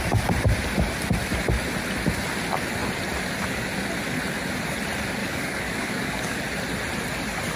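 Steady rush of a running creek. A run of soft, irregular thuds of steps on the dirt trail comes in the first three seconds, then only the water.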